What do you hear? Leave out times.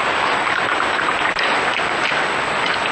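A badger foraging for peanuts on patio paving slabs: a scattered run of small irregular clicks and crunches as it eats and noses at a wooden feeder box, over a steady faint hiss and a thin high whine.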